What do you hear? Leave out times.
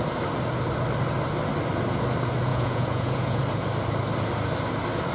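A motor fishing boat's engine running steadily under a constant wash of sea and wind noise.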